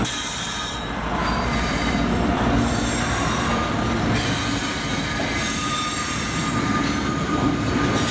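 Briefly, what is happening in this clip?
Freight train passing: the diesel locomotives, a CSX GE unit leading, run with a steady low drone under high wheel squeal for the first two-thirds.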